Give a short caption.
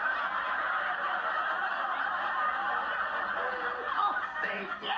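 Long, hard laughter.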